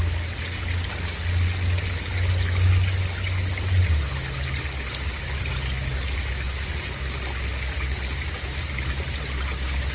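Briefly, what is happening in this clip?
Steady trickling, flowing water in a pond, heard through a camera submerged in it.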